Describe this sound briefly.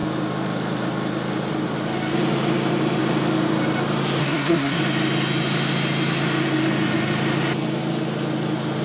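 Band sawmill running steadily under load, its engine humming while the blade is fed slowly through a hard, knotty pine log; the saw is struggling, cutting as if through nails.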